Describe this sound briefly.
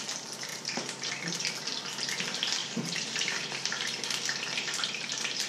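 Fritters frying in hot oil in a pan.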